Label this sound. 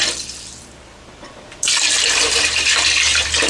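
pouring water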